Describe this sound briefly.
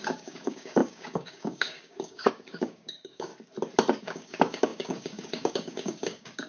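A metal utensil clinking and scraping against a ceramic bowl in quick, irregular taps, stirring tuna and mayonnaise together.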